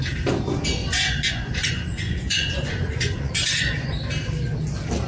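Spoke wrench clinking against the spokes and nipples of a laced motorcycle rim on a truing stand, as the spokes are tightened to take out a slight wobble. The clinks are sharp and ringing, about five of them, spaced irregularly.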